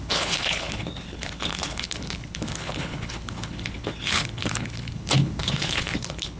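Hands squishing, pressing and stretching a soft clay slushy bead slime, giving irregular sticky crackles and pops, with louder pops right at the start, past the middle and near the end.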